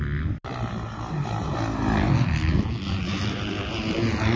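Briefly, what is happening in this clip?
Motocross dirt bike engines revving and shifting gears as the bikes ride round a dirt track, their pitch climbing and falling over and over.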